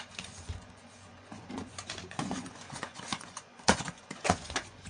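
A smartphone's cardboard box and contents being handled: scattered light taps, rustles and clicks, with two sharper knocks a little past three and a half seconds in.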